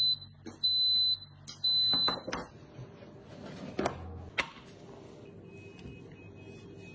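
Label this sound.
oven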